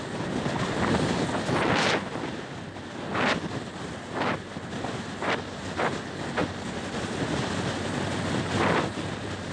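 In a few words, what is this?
wind noise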